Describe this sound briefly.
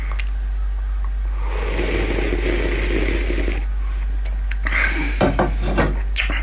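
Drinking a carbonated energy drink (Red Bull) from an aluminium can.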